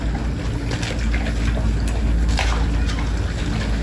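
Several dogs chewing raw meat and bone: wet chewing and smacking, with scattered short, sharp crunches and clicks.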